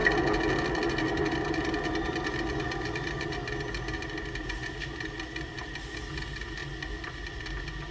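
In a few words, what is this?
truck engine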